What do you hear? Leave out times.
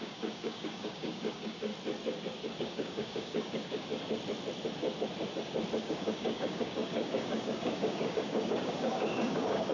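Narrow-gauge 4-4-0T steam tank locomotive working a train past at close range, its even exhaust beats growing louder as it approaches.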